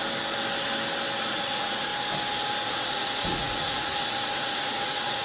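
Steady hum and hiss of a Milltronics CNC vertical mill running an automatic probing cycle, with a faint steady whine over it. A soft low thump comes about three and a half seconds in.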